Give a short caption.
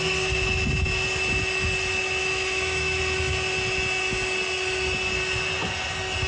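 Cordless handheld vacuum cleaner running steadily with a high motor whine, its extension nozzle sucking debris from the carpet under a car seat.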